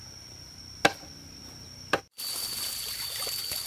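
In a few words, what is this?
chopping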